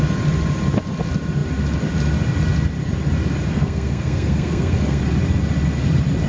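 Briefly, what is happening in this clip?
Thames Clipper river-bus catamaran under way: the steady low drone of its engines, with a faint steady high whine above it.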